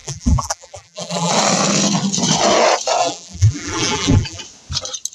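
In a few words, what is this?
scream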